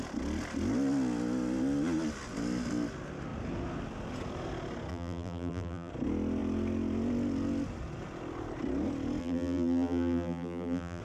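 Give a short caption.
Dirt bike engine being ridden hard, revving up and falling back over and over as the rider works the throttle and gears, with brief drops where the throttle is shut.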